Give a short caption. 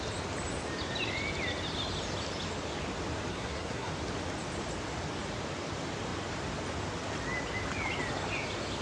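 Steady rush of a mountain stream.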